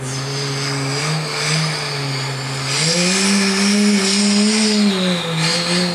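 A man's voice imitating a truck engine with his mouth: a continuous engine-like hum starting about half a second in, rising in pitch through the middle and falling again near the end.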